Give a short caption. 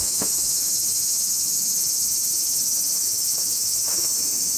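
Loud, steady chorus of summer insects: a dense high-pitched buzzing that holds level without pause.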